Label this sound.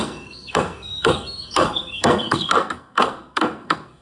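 hammer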